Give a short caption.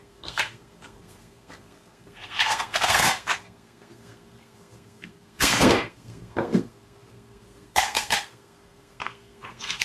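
Hard plastic toy guns and accessories clattering as they are handled and shifted on a tabletop: irregular bursts of clacks and rattles, several of them loud, with quiet gaps between.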